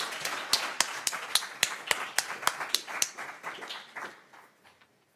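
Audience applauding, a dense run of claps that tails off and stops about four and a half seconds in.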